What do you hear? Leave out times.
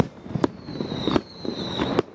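Fireworks display: aerial shells bursting in quick succession, a steady run of sharp bangs with crackling between them. Many bursts come with a short falling whistle.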